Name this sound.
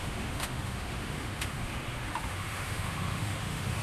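traffic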